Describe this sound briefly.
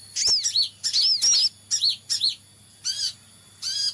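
Sunbird lure calls: agitated, rapid high chirping from kolibri ninja and sogok ontong sunbirds, repeated in dense runs with short breaks.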